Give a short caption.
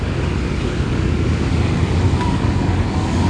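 Steady road traffic noise, with car and motorbike engines running past in a continuous low rumble.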